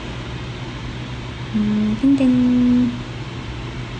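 A woman humming two held notes with her mouth closed, a short one and then a slightly higher, longer one, about two seconds in, over quiet room tone.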